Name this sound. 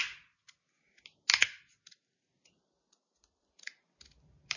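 fidget slider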